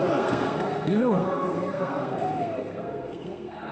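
Voices echoing in a badminton hall between rallies: people talking, with one voice calling out in a rising-then-falling exclamation about a second in and a shorter call soon after. A few light thuds sound under the voices.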